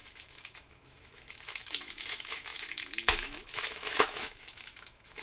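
Cellophane wrapper of a basketball card pack crinkling and tearing as it is ripped open by hand. There is a sharp snap about three seconds in, the loudest moment, and another a second later.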